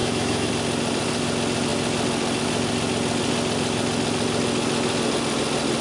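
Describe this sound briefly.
2002 Isuzu Rodeo's 3.2-litre V6 started up, catching almost at once.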